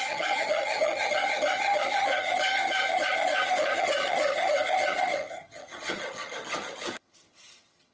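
Coping saw cutting through split bamboo strips clamped to a bench: a fast, rhythmic rasping back-and-forth for about six seconds, then a few scattered scrapes before the sound stops abruptly.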